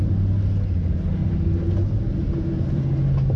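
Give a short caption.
Jeep engine running steadily at low revs while rock crawling, a low engine sound that rises and falls a little in pitch, with a few faint knocks scattered through it.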